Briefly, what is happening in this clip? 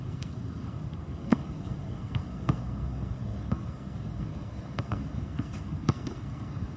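Basketball bouncing on a hard outdoor court.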